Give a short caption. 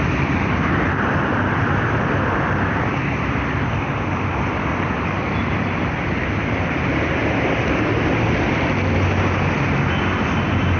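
Steady road traffic noise, passing cars swelling and fading now and then.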